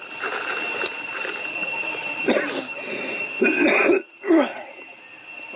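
A few short, harsh coughs in quick succession a little past the middle, over a steady high-pitched insect drone, with a single sharp click just before them.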